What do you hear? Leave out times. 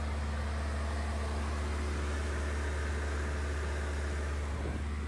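Steady, loud engine drone heard from inside a cabin.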